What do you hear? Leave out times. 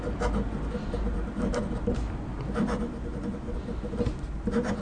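Pilot Custom 74 fountain pen's extra-fine 14-karat gold nib scratching on paper as a sentence is written in cursive: a faint, irregular run of short scratchy strokes.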